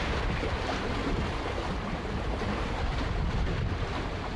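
Wind rumbling on the microphone in uneven gusts, over a steady hiss of river water washing against the pier.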